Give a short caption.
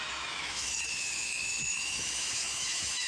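Corded electric drill spinning a wire wheel against the steel steering knuckle and ball-joint area, scrubbing off rust and grime. A steady high whine over a grinding scrape.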